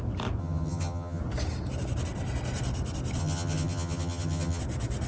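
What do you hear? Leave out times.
Mondo Llama colored pencil scratching on coloring-book paper in short repeated shading strokes.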